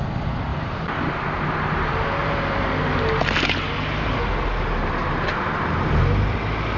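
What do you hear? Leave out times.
A car engine running slowly and tyres rolling over asphalt.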